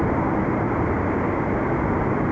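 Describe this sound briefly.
Saab 340's twin General Electric CT7 turboprop engines running as the aircraft rolls out and slows on the runway after landing, a steady, even rush of noise.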